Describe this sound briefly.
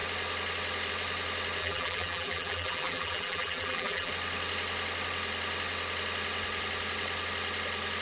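Toyota Prius's petrol engine idling steadily, held running in maintenance mode to circulate and warm the coolant while the cooling system is being bled.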